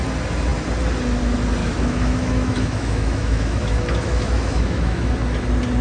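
Tracked excavator's diesel engine running steadily as the boom works, a continuous low rumble with a faint hum that comes and goes.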